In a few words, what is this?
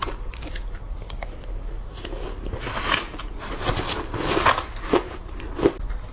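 ice eating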